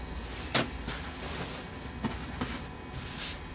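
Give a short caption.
Rotary cutter slicing through the edge of a flannel quilt top along an acrylic ruler on a cutting mat, with a short scraping cut stroke and scattered clicks and knocks as the ruler and cutter are moved.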